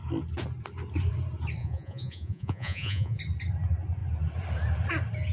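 Ducklings peeping: many short, high calls overlapping continually, over a steady low hum.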